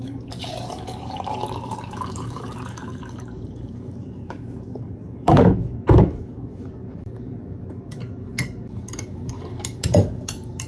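Water poured from a plastic pitcher into a glass pitcher of fruit, its pitch rising slightly as it fills. Then two loud knocks about five seconds in, and a long spoon stirring and clinking against the glass pitcher, with another knock near the end.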